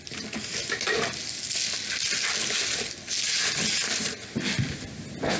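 Packaging being handled and rummaged through: irregular rustling and crinkling with light clinks, and a couple of sharper knocks near the end.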